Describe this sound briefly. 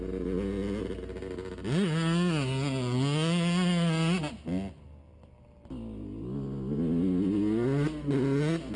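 2007 Yamaha YZ125's two-stroke single-cylinder engine revving hard as the dirt bike rides past, its pitch rising and falling again and again with the throttle and gear changes.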